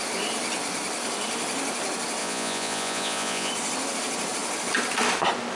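Akai GX-260D reel-to-reel tape deck running tape, its reels spinning with a steady whir. A little after four and a half seconds in come a few sharp mechanical clunks as the transport is stopped and the reels come to a halt.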